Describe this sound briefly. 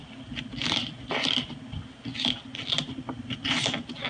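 Moluccan cockatoo shredding sugarcane stalk with its beak: irregular crunches, snaps and tearing of the fibres, sometimes several in quick succession.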